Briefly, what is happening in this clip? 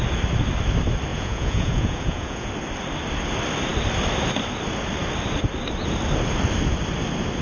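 River whitewater rushing and churning all around, a loud, steady roar of broken water heard from a boat running the rapids.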